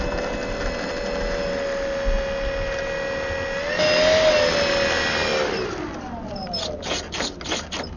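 Electric motor and propeller of a DWhobby 1/7-scale Sopwith Camel RC model whirring at low taxiing throttle, with a steady high whine. The pitch rises briefly a little past three and a half seconds in, then falls away as the motor spools down about five and a half seconds in. A run of light clicks follows near the end.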